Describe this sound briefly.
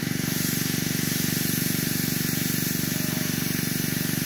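Pressure washer running steadily: its motor hums evenly under the continuous hiss of the high-pressure water jet striking wooden deck boards.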